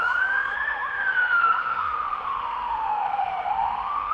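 Wailing siren, its pitch rising slowly, falling over two or three seconds, then rising again near the end, marking the arrival of police officers.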